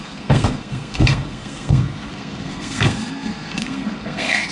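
A few separate sharp knocks and clinks of tableware, roughly one a second, with the loudest near the middle.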